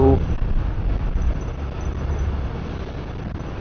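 Motorcycle riding along a road: a steady low engine drone with road and wind noise, loudest in the first half second and then a little fainter.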